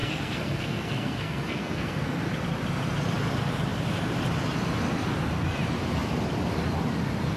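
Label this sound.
ambient noise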